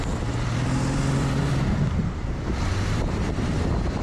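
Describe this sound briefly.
Jeep driving on a snow-covered road: a continuous low rumble of engine and tyres under rushing wind noise.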